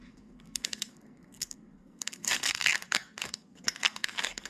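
Foil wrapper of a Pokémon Darkness Ablaze booster pack crinkling and tearing as it is opened by hand: a dense run of crackles starting about two seconds in, with lighter crinkling near the end.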